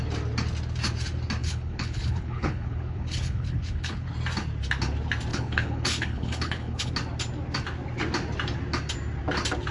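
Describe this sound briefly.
Irregular sharp metallic clinks and ticks of steel reinforcing bars knocking together as they are handled and tied, over the steady low hum of an engine running.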